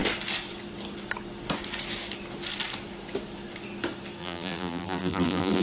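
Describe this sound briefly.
Two cats eating dry kibble from bowls, the kibble and bowls rattling and clicking in scattered short bursts.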